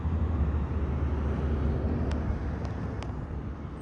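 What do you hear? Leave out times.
Road traffic: cars and a pickup truck drive through the intersection close by. Their engines and tyre noise rise and fall as each one passes.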